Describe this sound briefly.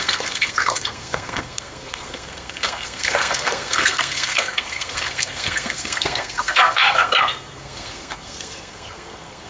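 Hands swishing and splashing snake gourds around in a metal basin of water.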